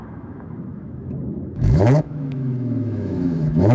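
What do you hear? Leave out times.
Audi S4 B8's 3.0-litre supercharged V6 through an aftermarket exhaust, revved while standing still.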